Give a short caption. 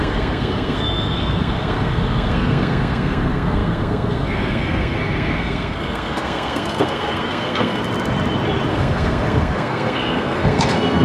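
Steady outdoor roar of distant engines and traffic.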